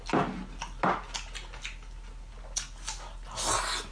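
Tableware being handled at a meal: a noodle bowl and chopsticks knock sharply twice, about a third of a second and a second in, followed by small clicks, a short rustle near the end and a dull knock as things come to rest on the wooden table.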